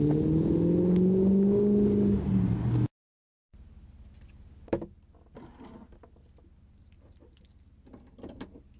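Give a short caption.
Semi truck's diesel engine accelerating.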